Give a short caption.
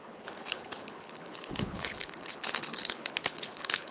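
A trading card packet's wrapper being torn open and crinkled in the hands.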